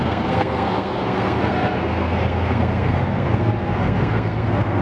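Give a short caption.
Tank's diesel engine running loudly and steadily as the tank drives past.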